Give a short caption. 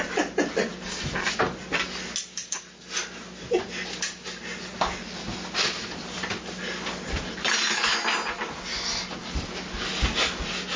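Irregular clinks, clatter and knocks of hard objects being handled, with rustling and camera-handling noise between them.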